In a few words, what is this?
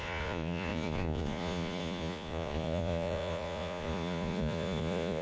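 barrier motor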